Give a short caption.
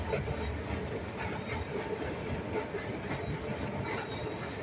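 Heavy demolition machinery working: a steady rumble with faint, high metal-on-metal squeals.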